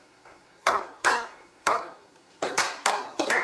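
A small group of people doing a slow clap: single sharp claps about a second apart that quicken towards the end, each with a short ringing tail.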